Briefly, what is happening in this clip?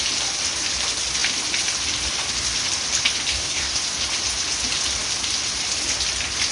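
Heavy rain falling steadily, pattering on the ground and with water pouring off the roof edge, a continuous hiss dotted with small splashes.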